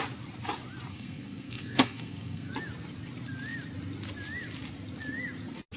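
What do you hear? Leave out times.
Fire of dry leaves and twigs crackling with sparse sharp snaps over a steady rustle.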